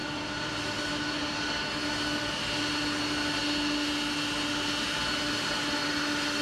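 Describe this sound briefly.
Boeing 747-400's four jet engines running at low taxi power at close range: a steady rush with several steady whining tones over it.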